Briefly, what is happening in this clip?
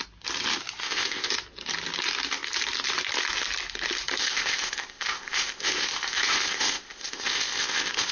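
Plastic packaging and bubble wrap crinkling in long stretches as they are handled.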